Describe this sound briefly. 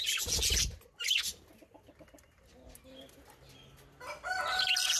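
A group of male budgerigars chattering and warbling in rapid chirps.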